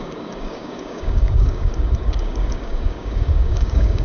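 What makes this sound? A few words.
wind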